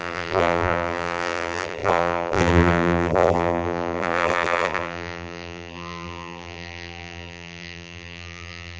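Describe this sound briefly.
Aerial fireworks going off.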